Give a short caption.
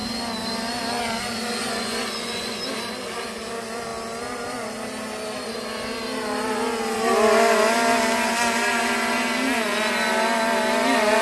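Multirotor drone's electric motors and propellers buzzing in flight, the pitch wavering up and down as the motors adjust.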